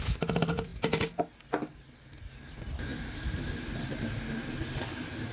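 Raw rice poured from a plate into a pot of boiling water: a splash, then about two seconds of grains rattling and clicking against the pot. After that, a steady low rumble of the pot at the boil, broken by two sharp clicks.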